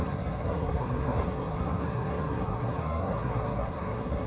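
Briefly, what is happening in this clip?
Vancouver SkyTrain Expo Line train, driven by linear induction motors, running along the track with a steady rumble and whine.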